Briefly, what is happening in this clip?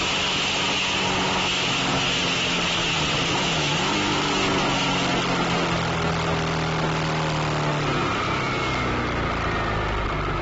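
Suzuki SV650's V-twin engine on the move, its note rising and falling several times as the bike speeds up and slows down, under loud wind rush on the handlebar microphone.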